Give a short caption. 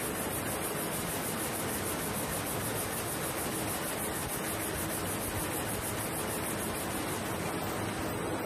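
Rhinestone shaking machine running: its vibrating tray rattles a mass of tiny point-tip and round nail rhinestones, making a steady, dense hiss-like rattle.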